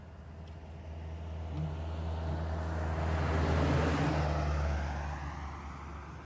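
A car passing by: engine hum and tyre noise swell to a peak about four seconds in, then fade away with a falling pitch.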